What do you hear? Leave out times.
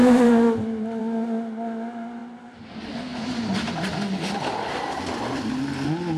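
Rally car engines at full throttle.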